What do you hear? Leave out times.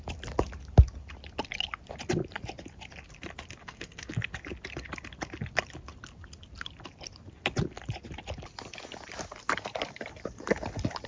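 A dog eating its food, with faint, irregular crunching and chewing.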